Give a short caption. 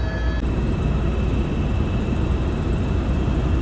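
Helicopter turbine engine and rotor running steadily, a loud low drone with a steady high whine over it, heard from inside the cabin in flight. The whine jumps abruptly in pitch a few times.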